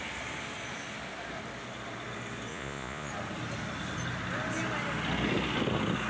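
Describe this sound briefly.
Busy city street din: steady traffic noise mixed with background voices.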